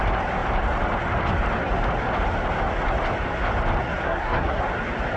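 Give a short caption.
Steady road and wind noise of a moving car, heard from inside the car.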